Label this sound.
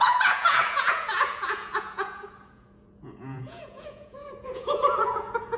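laughter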